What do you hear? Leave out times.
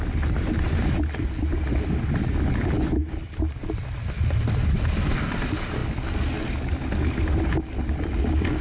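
Mountain bike rolling over a rough dirt forest trail, with wind rushing over the action camera's microphone and the bike rattling over bumps.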